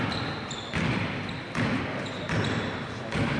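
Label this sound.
basketball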